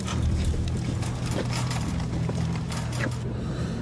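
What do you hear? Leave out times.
Quarters being fed into a laundromat washing machine's coin slot: a few sharp metallic clicks over a low steady hum.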